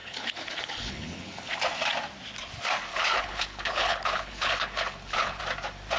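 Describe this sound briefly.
A plastic bag crinkling and rustling in quick, irregular strokes as it is shaken in a rider's hand on horseback.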